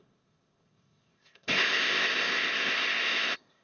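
Electric mixer grinder running in one short burst of about two seconds, starting and stopping abruptly at a steady loud level, grinding a white powder.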